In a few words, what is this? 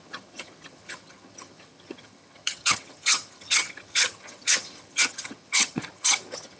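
chewing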